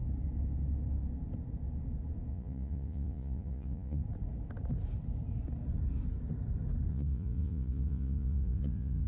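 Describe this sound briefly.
Car on the move: a steady low rumble of engine and road noise, with scattered small clicks and rattles.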